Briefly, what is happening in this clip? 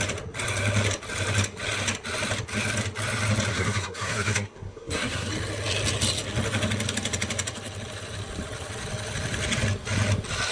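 Wood being shaped with abrasive scraping tool strokes, over a steady low hum.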